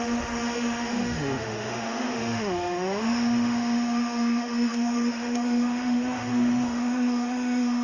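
Electric drive motor of a radio-controlled model catamaran whining steadily, heard from a camera mounted on the boat over a rushing hiss of water and wind. The pitch sags and comes back up twice, about two to three seconds in and again around six to seven seconds.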